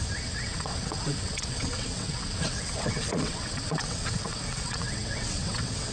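Macaques clambering on a red plastic toy tricycle: scattered knocks and taps of hands and feet on the hollow plastic, the loudest about three seconds in, over a steady high hum.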